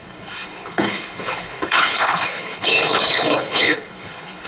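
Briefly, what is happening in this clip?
Kitchen clatter of glass jars and a metal spoon clinking, scraping and being set down on a countertop, in several short bursts with pauses between.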